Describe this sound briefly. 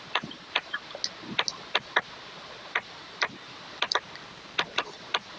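Typing on a smartphone's on-screen keyboard.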